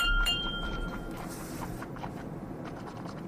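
A stemmed whisky nosing glass clinking twice against glass, about a third of a second apart, each clink ringing on for about a second with a clear tone.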